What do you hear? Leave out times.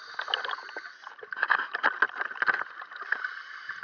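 Scuba diver breathing underwater through a regulator.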